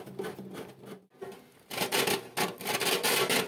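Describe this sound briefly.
Screwdriver working screws out of porcelain insulators on an old electric heater's metal casing: metal scraping and quick clicking. It comes in two long busy stretches.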